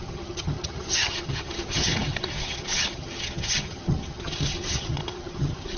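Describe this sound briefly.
Yu-Gi-Oh! trading cards being slid off a stack and fanned out by hand.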